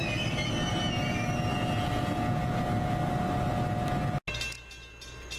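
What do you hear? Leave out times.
NJ Transit ALP-46A electric locomotive and its passenger cars passing close by at speed: a loud steady rush with wavering high-pitched wheel squeal and a steady whine.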